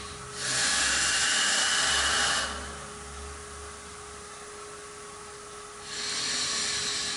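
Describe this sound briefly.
A person breathing audibly in long, slow breaths during a yoga breath-control exercise (uddiyana bandha).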